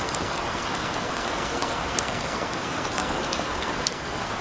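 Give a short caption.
Steady rain falling: an even hiss with many single drops ticking through it.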